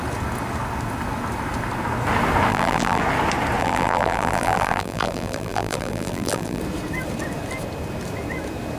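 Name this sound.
pouring fuel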